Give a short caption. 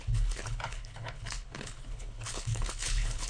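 Foil trading card pack wrappers crinkling and tearing, with cards rustling as they are handled, in irregular short bursts.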